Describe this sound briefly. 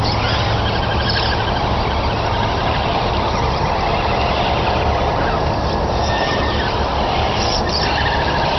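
Radio-controlled scale trucks crawling through mud, their electric motors and gears whining faintly and rising and falling with the throttle, over a steady low rumble.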